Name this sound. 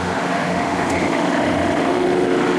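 duck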